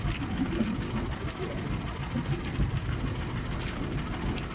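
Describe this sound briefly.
Wind and sea noise aboard a small outrigger boat on choppy water: a steady low rumble with small irregular splashes.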